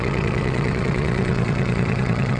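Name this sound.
tractor engine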